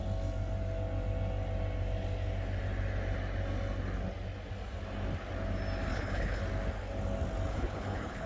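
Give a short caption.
An engine running at a steady speed: a constant drone with even tones over a wash of outdoor noise.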